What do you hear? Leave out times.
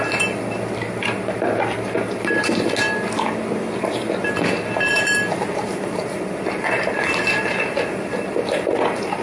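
A metal spoon clinking and scraping against a ceramic bowl at irregular intervals, each tap ringing briefly, while a dog eats cereal from the bowl.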